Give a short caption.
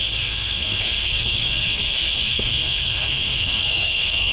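Chorus of tropical forest insects.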